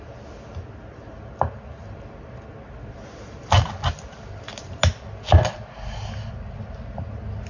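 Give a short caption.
Deba knife cutting through a black sea bream's lower jaw on a wooden board, making a series of sharp cracks and knocks.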